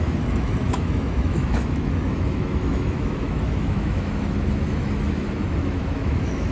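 Steady city road traffic noise from passing cars.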